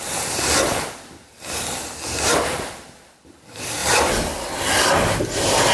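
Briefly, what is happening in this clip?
A small steel knife blade being stropped on a leather strop.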